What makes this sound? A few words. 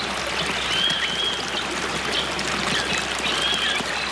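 stream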